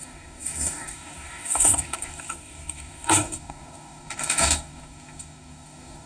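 A few short clicks and scrapes of a spoon and hands working against an enamel bowl while chicken wings are mixed with spices, the sharpest a single clink about three seconds in. A faint steady hum underneath.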